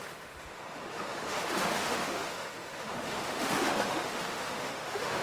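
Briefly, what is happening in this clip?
Small lake waves lapping at the shore.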